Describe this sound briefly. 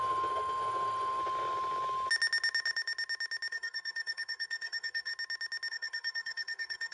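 Weather-alert radio sounding a NOAA Weather Radio alert.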